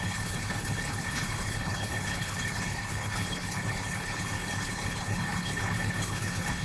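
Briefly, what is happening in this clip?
ThyssenKrupp MS-10 vibratory pile hammer running steadily as it drives a steel pipe pile: a constant low drone with a fast pulsing beat and a steady high whine.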